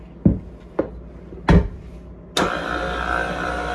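Three knocks as the KitchenAid Ultra Power stand mixer's tilt head is lowered, then about two and a half seconds in its motor switches on and runs steadily, turning the dough hook through the bread dough.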